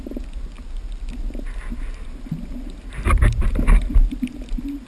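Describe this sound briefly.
Underwater sound picked up through a GoPro's housing: low rumbling and gurgling of water moving around the camera.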